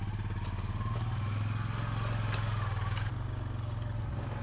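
Engine running steadily at an even pitch, with a low pulsing hum.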